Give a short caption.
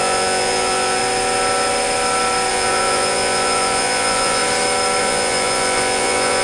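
Homemade pulsed DC motor running steadily: its coils, switched by transistor circuits, give a continuous whine of several steady tones together.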